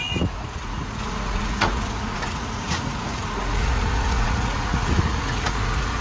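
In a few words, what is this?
backhoe loader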